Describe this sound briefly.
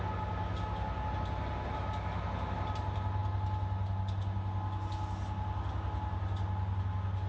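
Class 67 diesel locomotive's two-stroke V12 engine working steadily as the train pulls out, a deep drone with a steady whine over it. Three short hisses cut in.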